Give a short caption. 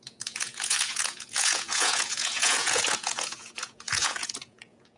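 Foil wrapper of a Topps Pro Debut baseball card pack being torn open by hand.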